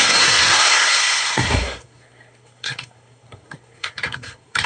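Cordless drill running for about two seconds as it backs out the screw holding the rear upper suspension links, ending with a low thump. Light clicks of small plastic parts being handled follow.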